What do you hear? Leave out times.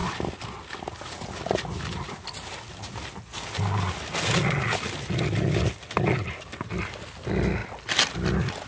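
Rottweilers playing over a stick, making low play growls in short repeated bursts. Twigs and brush crack and rustle as they chew and tug at the branches.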